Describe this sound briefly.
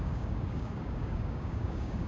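City street ambience: a steady rumble of traffic going by, with no single event standing out.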